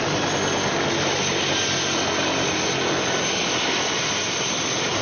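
Helicopter running on the ground with its rotors turning: a steady, loud turbine and rotor noise, with a high turbine whine that slowly falls in pitch.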